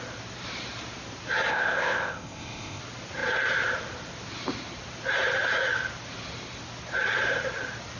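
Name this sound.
breathing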